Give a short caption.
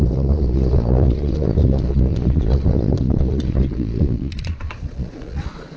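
Wind rushing over the camera microphone and a 2013 Kona mountain bike's tyres rolling over a sandy dirt track.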